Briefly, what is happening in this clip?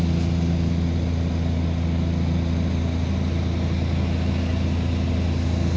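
Propeller engines of a small high-wing airplane heard inside the cabin on approach to land: a loud, steady low drone with a slow swelling and fading pulse.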